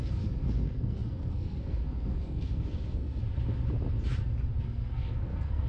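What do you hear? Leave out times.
The party boat's engines drone steadily underway, a loud, even low rumble.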